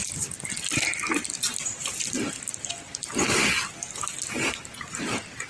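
Cattle at close range making soft, irregular crunching sounds, chewing, with small clicks and one fuller puff about midway.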